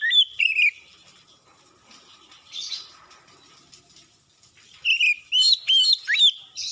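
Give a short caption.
Oriental magpie-robin singing.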